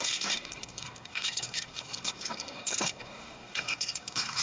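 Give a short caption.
Metal tongs clinking and tapping against a wire grill rack and a ceramic plate as grilled fish pieces are lifted off and set down: a series of irregular sharp clinks.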